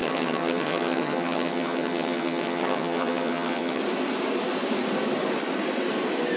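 Metal lathe running steadily, its four-jaw chuck spinning a workpiece held off-centre for eccentric turning, giving a loud, even machine noise.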